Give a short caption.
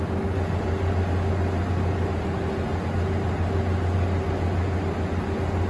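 Idling diesel train engine: a loud, steady low hum with a constant higher tone above it.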